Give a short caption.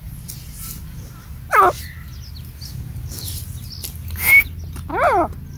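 Grey francolin giving short, soft calls.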